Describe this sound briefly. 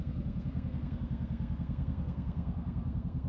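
Honda Rebel 500's 471 cc parallel-twin engine running steadily at low revs with an even pulsing beat, as the bike creeps along in low gear.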